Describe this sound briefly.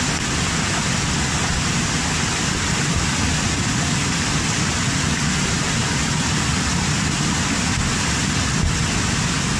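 Steady rushing noise of rain together with a small waterfall splashing into a rock pool, with a few brief taps.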